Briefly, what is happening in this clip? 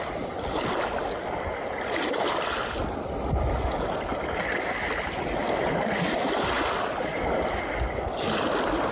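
Small waves washing in and out on a pebble beach.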